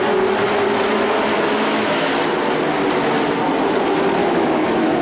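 Engines of compact pickup race trucks running at speed on a dirt oval as a truck passes close by: a loud, steady engine drone.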